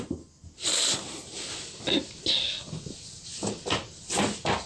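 A floor mat being handled and laid down on a hard floor: a rustling swish about a second in, then a string of short, sharp slaps and knocks as it is flapped flat.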